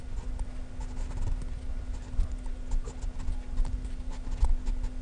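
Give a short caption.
Pencil scratching on drawing paper in short, irregular sketching strokes, with a steady low hum underneath.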